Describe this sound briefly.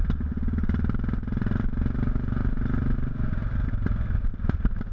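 Yamaha XT660X's single-cylinder engine running through Leo Vince aftermarket exhausts while the bike is ridden over a dirt trail. The engine note drops off and picks up again several times as the throttle is eased and reopened, with scattered knocks.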